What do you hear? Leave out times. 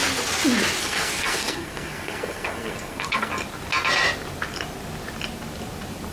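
Chewing on a fried onion ring, with a few sharp crunchy bites.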